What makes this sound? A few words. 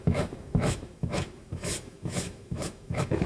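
marker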